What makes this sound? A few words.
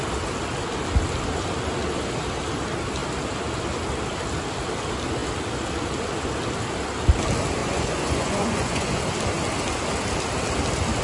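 rain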